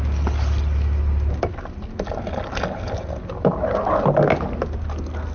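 Steel ladle stirring milk tea in an aluminium pot, clinking against the metal, then scooping up and pouring the frothy tea back with splashing about two-thirds of the way through. A low steady hum stops after about a second and a half.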